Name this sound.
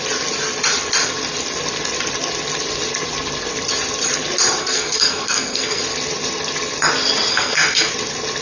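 stirring pot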